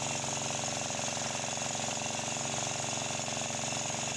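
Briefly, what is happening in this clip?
Yamada 7 HP single-cylinder engine running steadily on its break-in run as a new engine, with its speed shifting slightly a few times.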